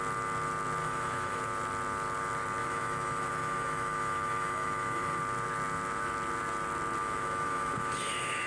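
Steady electrical hum from the microphone and PA sound system, made of many even, unchanging tones. Near the end a short hiss, the reciter drawing breath into the handheld microphone before the next verse.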